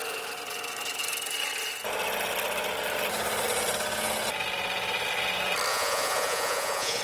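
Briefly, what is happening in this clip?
Wood lathe turning a cork-and-epoxy-resin blank, a turning tool cutting into it with a steady rushing noise and a steady high tone.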